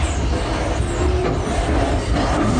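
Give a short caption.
Passenger train carriage heard from inside, its wheels rumbling steadily on the track with a few sharp clacks over rail joints and points and brief faint squeals as it pulls into a station.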